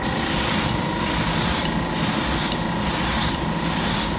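Airbrush spraying paint in short repeated bursts of hiss over a steady low hum.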